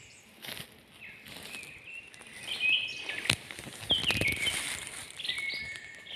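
Several wild birds call with repeated short whistled notes, some falling in pitch, over footsteps and a few sharp snaps of twigs on the forest floor.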